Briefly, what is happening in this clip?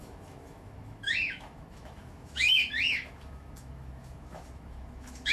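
Pet cockatiels and other small parrots calling: short, shrill, repeated calls in quick bursts of two to five.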